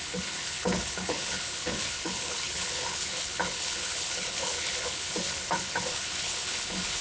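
Crushed ginger and garlic sizzling in hot olive oil in a nonstick frying pan, being stir-fried until fragrant. A wooden spatula scrapes and taps against the pan every second or so.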